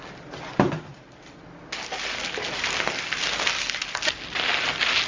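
A thump about half a second in, then a dense crackle of packing tape and cardboard being cut with scissors and the box flaps pulled open, with many sharp little snaps.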